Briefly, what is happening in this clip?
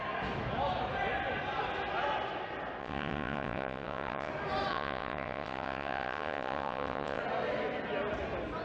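Untranscribed voices talking in a large, echoing gym, with dodgeballs bouncing on the hard court floor now and then.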